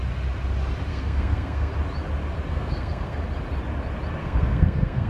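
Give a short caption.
Lion Air jet airliner rumbling steadily as it rolls down the runway after landing.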